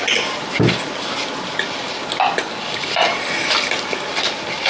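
Eating sounds: scattered soft clicks from chewing and from a fork working into a mini pie in its foil tin, with one dull thump just under a second in.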